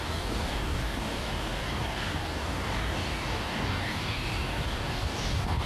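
Outdoor ambience: faint distant songbirds chirping and trilling over a low steady rumble, with a couple of soft knocks near the start.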